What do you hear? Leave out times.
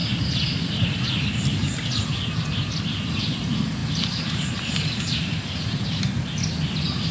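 Rural outdoor ambience: many small birds chirping, with a thin high insect-like drone, over a steady low rumble.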